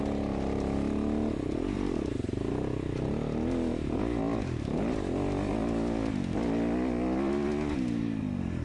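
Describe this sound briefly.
Dirt bike engine revving up and down as the bike is ridden along a trail. Its pitch rises and falls repeatedly with the throttle and gear changes.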